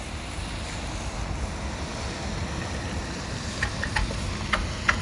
Soundscapes > Urban
A bus passing the recorder in a roundabout. The sound of the bus tires and the sound of the bus engine can be heard with rain sounds and some clicking sounds in the recording. Recorded on a Samsung Galaxy A54 5G. The recording was made during a windy and rainy afternoon in Tampere.